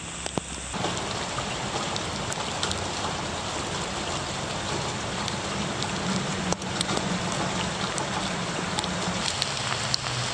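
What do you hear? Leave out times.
Steady rain falling, a dense patter of drops on wet pavement, grass and leaves.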